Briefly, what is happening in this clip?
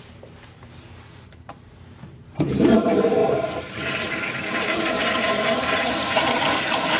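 American Standard Afwall toilet flushing on its flush valve.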